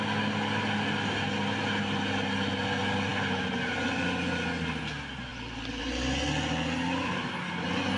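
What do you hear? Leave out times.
Caterpillar D6R XL bulldozer's diesel engine working at high revs.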